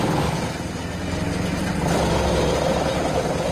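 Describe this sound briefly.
Junkkari HJ500 tractor-driven wood chipper running off a Valtra T190 tractor's six-cylinder diesel, the engine holding a steady note under load. Several louder, harsher stretches come as logs are fed through and chipped.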